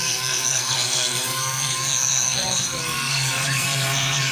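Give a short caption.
A power tool's electric motor running steadily, a buzzing whine that holds an even pitch.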